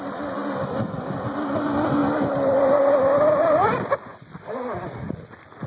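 Traxxas Blast RC boat running fast on a 9-turn Leopard brushless motor: a high motor whine with water hiss, rising in pitch and loudness. It sweeps up sharply and stops just after three and a half seconds in.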